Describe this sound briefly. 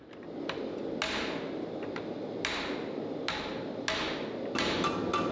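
Hand hammer blows, from a cross-peen hammer, on hot twisted Damascus steel over an anvil.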